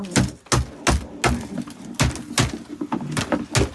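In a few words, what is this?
strikes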